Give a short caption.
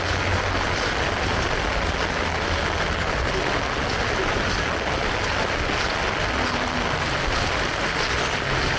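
Heavy rain falling steadily, with sharp individual drop hits scattered through it and a low rumble underneath.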